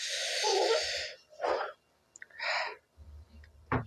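A man's hissing breaths through the mouth: one long, noisy breath with a voiced sigh in it, then a few shorter ones. He is suffering the burn of a spicy Jolo chip.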